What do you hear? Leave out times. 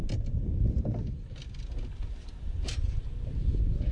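Wind buffeting the microphone, a loud, fluttering low rumble, with a few sharp clicks and knocks from gear handled on the boat.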